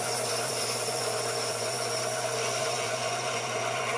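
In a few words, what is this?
lathe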